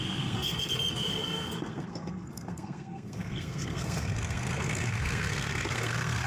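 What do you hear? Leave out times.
Road traffic passing close by: vehicles driving past.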